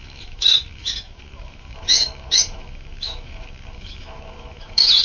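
Rosy-faced lovebirds calling: five short, high single chirps spaced about half a second to a second apart, then a quick burst of chirps near the end.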